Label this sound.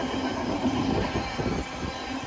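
freight train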